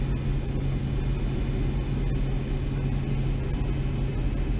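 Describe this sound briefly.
Boeing 767 cabin noise on final approach, heard at a window seat over the wing: a steady low drone of the jet engines and rushing air, with faint high whining tones above it.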